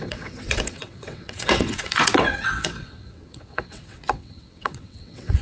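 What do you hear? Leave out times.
Multimeter test probes being handled and pressed against motorcycle battery terminals.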